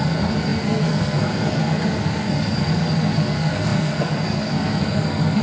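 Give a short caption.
Steady mechanical hum with a thin, steady high whine, like a running fan or blower motor.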